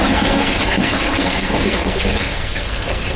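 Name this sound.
pouring water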